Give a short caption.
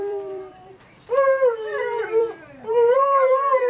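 Yellow Labrador retriever howling: about eight long howls in a row, each sliding down in pitch, with short breaks between them.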